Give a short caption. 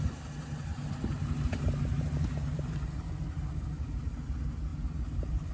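2013 GMC Sierra 1500 pickup's engine idling steadily, with scattered small knocks and rustle from handling.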